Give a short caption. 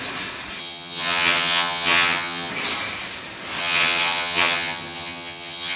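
Pneumatic rebar mesh welding machine at work.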